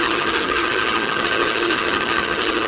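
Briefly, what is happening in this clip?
Home-movie film projector running, a steady mechanical whir that does not change.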